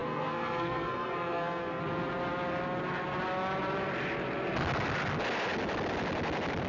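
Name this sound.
aircraft engine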